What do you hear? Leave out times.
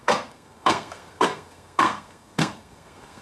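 Cast cylinder block of a Kawasaki ZZR1100 inline-four being knocked down by hand over its pistons.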